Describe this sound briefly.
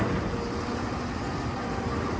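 Caterpillar 992G wheel loader's diesel engine running heavily as it dumps a bucket of dirt into a dump truck.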